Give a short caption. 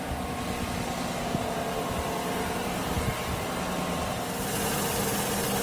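2014 Chevrolet Silverado engine idling steadily, its alternator charging the battery at about 14.8 volts.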